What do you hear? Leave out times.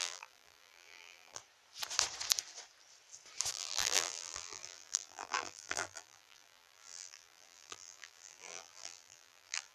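Handling noise: irregular rustling and crinkling bursts with small plastic clicks as toy figures and a doll in cloth clothes are pushed about by hand.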